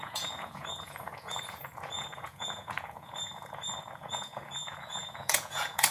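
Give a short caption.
A steel ladle stirs and scrapes in a clay pot of boiling curry.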